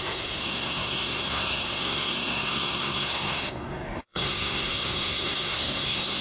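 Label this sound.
tattoo machine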